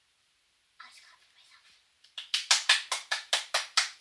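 A young girl laughing in a quick run of about ten breathy bursts, after a soft whisper-like breath about a second in.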